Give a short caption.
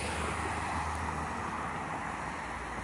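Road traffic.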